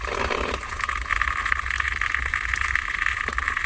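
Water draining from a cut CPVC supply line, falling in a steady stream and splattering below as the lines empty. Underneath is a low rumble.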